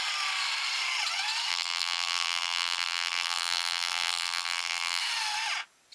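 The small electric motor of a Haynes build-your-own plastic four-cylinder engine model turns its crankshaft, pistons and valvetrain over with a whirring whose pitch wavers up and down. The running is a bit clicky and clunky, which the builder puts down to moulding nodules left on the cam lobes. It cuts out abruptly about five and a half seconds in for half a second, then starts again.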